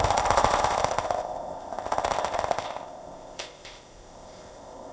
Hálsasveitarvegur, Iceland - Cold wind through garage door
Cold wind through garage door.
5 June 2019, 15:00